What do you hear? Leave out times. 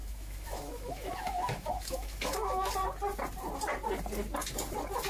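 Hens clucking quietly and repeatedly, with a few soft clicks.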